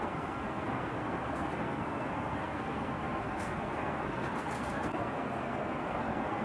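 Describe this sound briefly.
Steady noise of jet engines and rushing air heard inside the cabin of an Airbus A330-300 airliner, level and unchanging throughout.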